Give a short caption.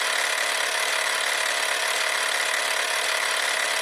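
A steady hiss-like noise, even in level, with a faint steady high tone held through it.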